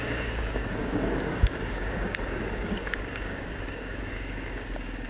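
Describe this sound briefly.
Yamaha XT600's single-cylinder four-stroke engine running as the motorcycle rides.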